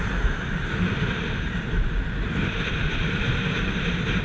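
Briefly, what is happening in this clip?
Wind rushing over the microphone of a camera on a road bicycle descending at speed, a steady noise with gusts of low buffeting.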